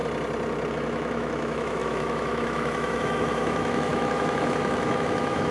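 John Deere compact tractor's diesel engine running steadily as the tractor drives and turns, a little louder from about two seconds in.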